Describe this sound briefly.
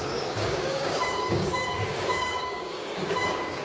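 A pack of Traxxas Slash RC short-course trucks racing on carpet, their electric motors whining up and down in pitch as they accelerate and brake. It opens with the tail of a start tone.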